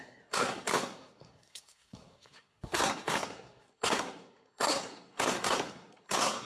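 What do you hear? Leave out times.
Pistol fired in a USPSA Limited-division stage.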